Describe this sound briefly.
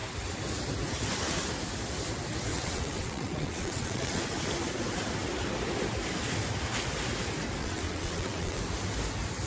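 Wind buffeting the microphone on the open deck of a moving boat, over the steady wash of river water along the hull, with a low rumble underneath.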